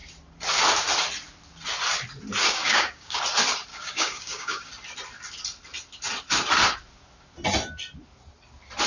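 Rustling and clatter of plastic parts being handled: the clothes rack's grey plastic connectors taken out of their plastic bags and pushed together, in short irregular bursts.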